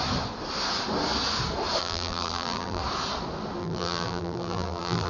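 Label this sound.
wood rubbing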